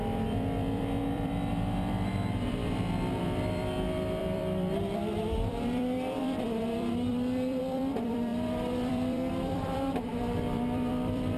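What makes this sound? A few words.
race car engine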